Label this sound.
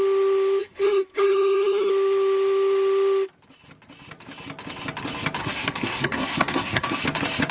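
steam engine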